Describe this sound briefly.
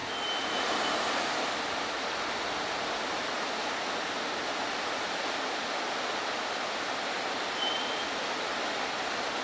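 Steady rushing noise of wind and water.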